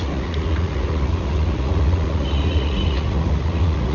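Steady low background rumble, with faint rustling as a folded piece of fabric is unwrapped and shaken open.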